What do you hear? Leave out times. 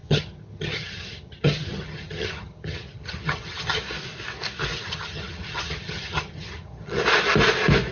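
Hands mixing grated cheese into a crumbly rubbed-in scone mix in a plastic bowl: irregular rustling and scraping strokes.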